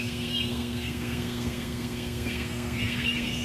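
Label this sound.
songbird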